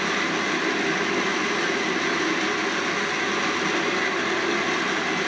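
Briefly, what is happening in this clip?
Electric belt grinder running, with metal pressed against the abrasive belt: a continuous grinding hiss over a steady motor hum.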